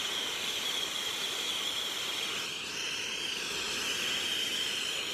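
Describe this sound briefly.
Brazing torch flame hissing steadily on copper refrigerant-line joints, with a high whistling edge to the hiss.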